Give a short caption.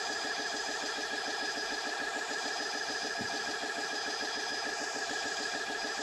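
GX CS2 electric high-pressure air compressor running steadily under load, with a fast, even pulsing from its piston strokes over a steady whine, as it pumps air into a .177 PCP air rifle's cylinder.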